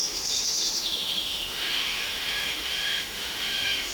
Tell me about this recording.
spring forest ambience in Buki nature reserve. (roland r-07)